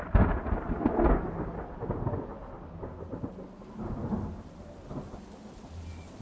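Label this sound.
thunder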